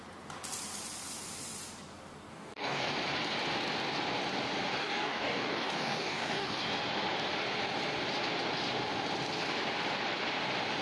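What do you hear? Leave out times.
Arc welding on a rebar-cage seam welding machine: a steady hiss with brief bursts of high hiss.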